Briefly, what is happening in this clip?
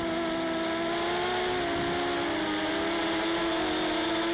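Brushless motors and propellers of a ZMR250 racing quadcopter, heard up close from its onboard camera: a loud, steady buzzing whine whose pitch wavers with the throttle.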